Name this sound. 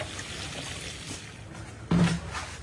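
hose water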